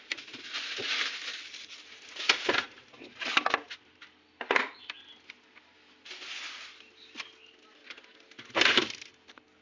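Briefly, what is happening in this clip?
Rummaging in a refrigerator: a few sharp knocks and clinks of the door, shelves and items, and plastic bags of vegetables rustling as they are handled.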